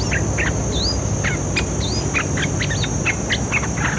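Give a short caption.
Stripe-throated bulbuls calling: a busy run of short, quick chirps that come in clusters, over the steady high drone of insects.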